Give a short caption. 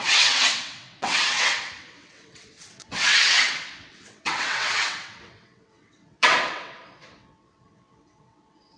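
Wallpaper being smoothed onto a wall by hand.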